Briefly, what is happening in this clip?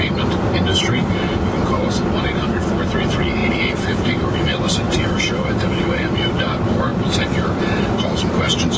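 Steady tyre and road noise inside the cabin of a 2011 VW Tiguan SEL on 18-inch wheels with 50-series tyres, cruising at highway speed. A voice talks faintly underneath the noise.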